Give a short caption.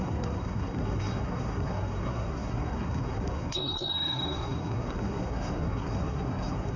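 Steady wind and tyre noise from riding a 2000 W DIY electric bike.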